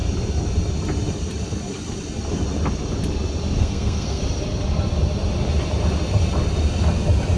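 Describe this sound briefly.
Buggy cart driving along paved paths: a steady rumble and rattle from the wheels and body, with a faint high whine that rises and falls with speed.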